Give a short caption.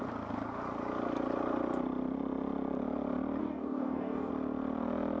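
Dual-sport motorcycle engine idling.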